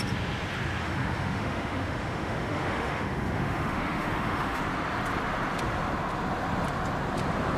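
Surf washing onto a sandy beach: a steady rushing that swells gradually through the middle and eases off near the end.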